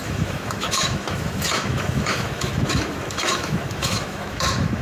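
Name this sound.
spoon on pot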